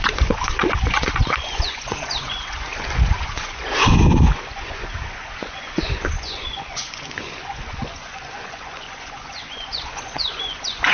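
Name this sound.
stream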